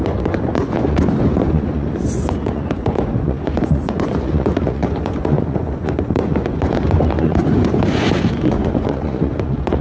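Many fireworks going off all around at once: a dense, irregular string of sharp pops and bangs over a constant low rumble of further explosions.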